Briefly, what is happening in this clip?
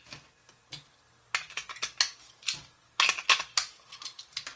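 Irregular sharp plastic clicks and taps from handling a small battery-operated toy bird as a battery is fitted into its compartment and the body is turned over.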